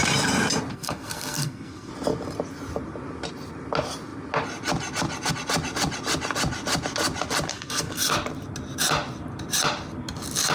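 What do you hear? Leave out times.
Chef's knife cutting vegetables on a cutting board.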